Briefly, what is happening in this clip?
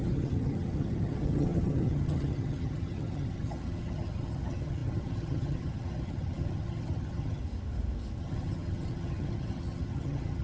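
Steady low rumble of an Amtrak Crescent passenger train in motion.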